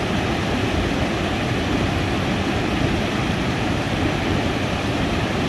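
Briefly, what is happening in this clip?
Small waterfall: a stream cascading over a rock ledge into a pool, making a steady, even rush of water.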